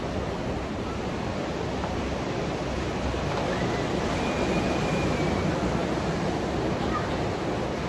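Ocean surf breaking on the shore, a steady rush of waves that swells slightly around the middle.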